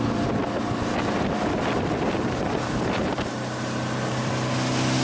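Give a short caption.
Bass boat outboard motor accelerating.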